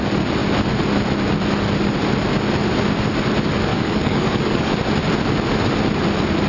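Motorcycle engine running at a steady cruise, a constant drone holding one pitch, mixed with wind buffeting the microphone and road rumble.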